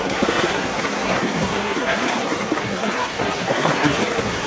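Fast floodwater rushing and churning steadily, a continuous watery hiss.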